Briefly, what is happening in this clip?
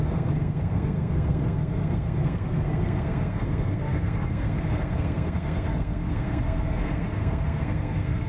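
Cabin noise of a Boeing 777-200 rolling along the runway just after landing: a steady low rumble from the wheels and airframe.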